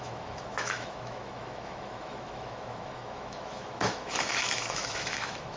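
Hands handling a trading card and a clear rigid plastic card holder on a desk. A light click comes about a second in. Just after four seconds there is a sharp knock, followed by about a second of crinkly plastic rustling.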